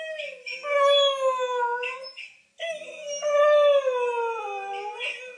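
Whippet howling: three long howls that waver and sink in pitch, with short breaks between them.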